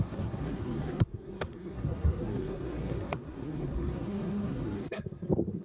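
Outdoor background of wind on the microphone and a steady low hum, broken by one sharp thump about a second in and a fainter knock just after. A man's voice says "yep" near the end.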